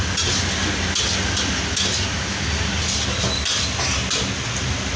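Street ambience with a steady low hum of traffic. Five short, sharp clicks come at irregular intervals.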